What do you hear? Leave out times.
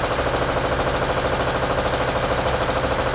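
Electric sewing machine running steadily, stitching a seam through two fabric patches with a fast, even stitching rhythm.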